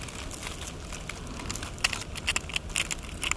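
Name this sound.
leaves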